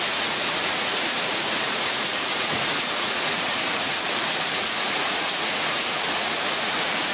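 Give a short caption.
Peanut cleaning machine running: a steady, dense rattle of peanuts shaking across its metal screening trays and pouring from a chute, with many sharp little clicks.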